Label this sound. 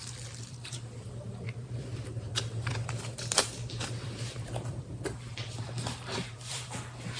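slime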